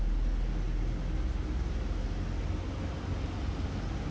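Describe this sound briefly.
Steady hiss of rain and tyres on a wet road, over the low engine rumble of a heavy crane truck driving past.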